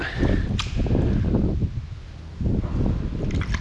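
Rubber-gloved hand rummaging in a blocked drain full of muddy water and sludge: irregular wet squelching and sloshing, with a few sharp clicks, over a steady low rumble.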